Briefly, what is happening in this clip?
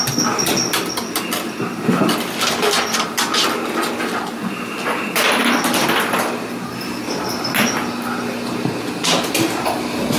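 Kittens scampering on a wooden floor and stairs: irregular patters, clicks and light knocks from their paws and claws, with a few sharper knocks.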